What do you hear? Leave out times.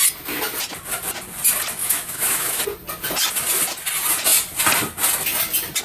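Long latex modelling balloons squeaking and rubbing against each other as they are twisted and locked into a turtle shape, in an irregular run of short squeaks and creaks.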